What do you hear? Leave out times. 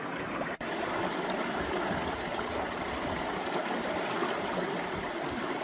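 Shallow stream running over rocks: a steady rush of water.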